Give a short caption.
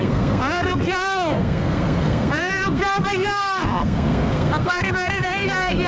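Bajaj Pulsar NS400Z's 373cc single-cylinder engine heard from the saddle as the bike slows down from its top speed.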